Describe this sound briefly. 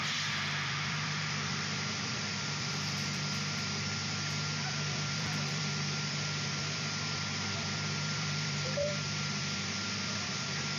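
Automatic shot blasting machine for steel bars running.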